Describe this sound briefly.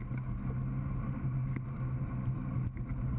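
Steady rumble of wind and road vibration picked up by a bicycle-mounted GoPro action camera in its housing while the bike rolls along a tarmac lane.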